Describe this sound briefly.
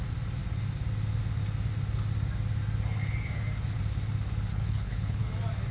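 Heavy-haulage transporter's diesel engine running steadily with a deep, even drone as the multi-axle abnormal load moves slowly past.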